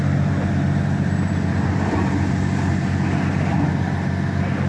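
Heavy diesel engines of a hydraulic excavator and a haul dump truck running steadily with a low drone while the excavator loads the truck.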